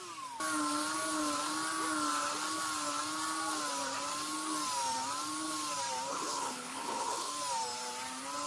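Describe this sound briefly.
Woodworking power tools in turn.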